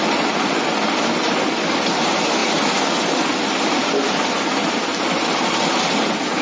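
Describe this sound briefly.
Steady rushing of soil pouring out of a raised tipping tractor trolley, with the diesel engine of a Sonalika DI 47 RX tractor running.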